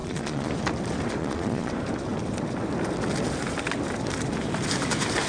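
Bike tyres rolling and crunching over dry fallen leaves on a descending dirt trail, a steady rushing noise with scattered sharp clicks and rattles from the bike over bumps.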